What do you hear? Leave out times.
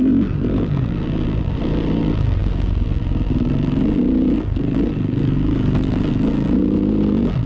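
Beta RR 450 enduro bike's four-stroke single-cylinder engine being ridden along a forest trail, the throttle opening and closing over and over with short dips between.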